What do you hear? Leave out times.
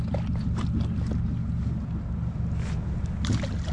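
Steady low rumble with scattered light knocks and splashes from sardine bait being handled in a plastic tub.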